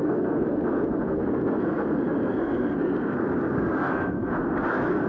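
Steady, loud wind rushing over the camera's microphone during a paraglider flight in turbulent wind.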